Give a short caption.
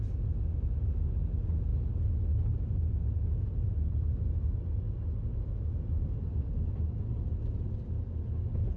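Steady low rumble of a road vehicle's engine and tyres, heard from on board as it drives along.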